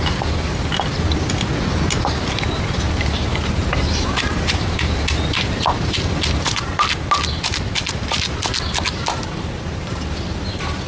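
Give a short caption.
Pestle pounding in a wooden mortar, crushing roasted peanuts.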